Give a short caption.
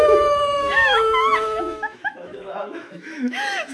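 A person's long, drawn-out moo-like cries.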